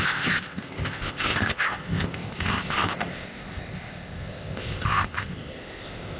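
Footsteps scuffing and scraping on a path, a few uneven steps, while a low steady engine hum comes up in the second half.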